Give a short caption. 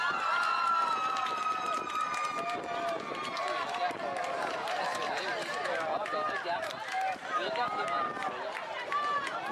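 Children and spectators shouting and cheering around a goal in a youth football match.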